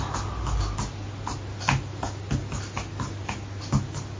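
Pencil tip on paper, faint: a quick run of short strokes, a few a second, as rain dashes are drawn.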